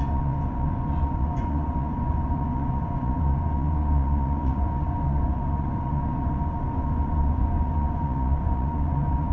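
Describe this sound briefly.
Boat engine running steadily.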